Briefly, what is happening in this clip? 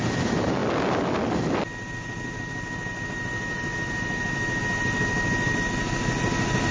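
Helicopter rotor and engine in flight, heard from the open-door cabin: a steady rotor beat with wind rush and a steady high whine.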